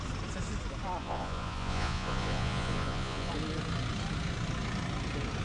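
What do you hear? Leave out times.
Car and truck engines pulling away at low speed.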